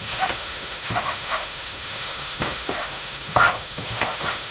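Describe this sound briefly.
Wooden spatula scraping and stirring chopped vegetables and ground spices around a non-stick frying pan, with a low sizzle under it, as the spices toast in the vegetables' juices on medium heat.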